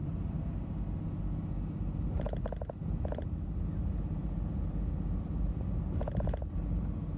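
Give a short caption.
Semi truck's diesel engine and road noise droning steadily inside the cab at highway speed.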